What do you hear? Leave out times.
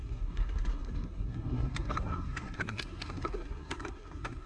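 Mountain bike being ridden over a dirt trail: steady wind buffeting on the microphone and tyre noise.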